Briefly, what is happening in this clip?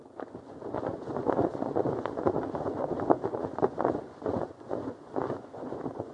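Flag flapping in the wind.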